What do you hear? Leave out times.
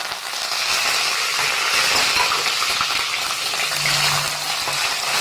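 Curry leaves dropped into hot oil with spluttering mustard seeds and cumin in a tempering.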